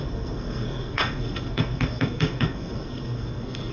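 Small plastic pot of Brusho watercolour crystals handled on a tabletop: one sharp click, then about half a second later a quick run of five or six clicks and taps.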